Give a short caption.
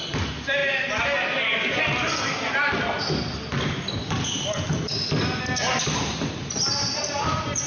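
Basketball game in a gym: the ball bouncing on the hardwood court amid indistinct voices of players and spectators, echoing in the large hall.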